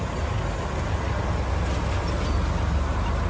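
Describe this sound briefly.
Oxygen gas venting from a leaking tanker: a loud, steady rushing hiss over a deep low rumble.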